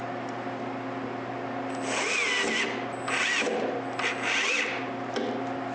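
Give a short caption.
Power drill running in long stretches, drilling a pilot hole into wood and driving a screw.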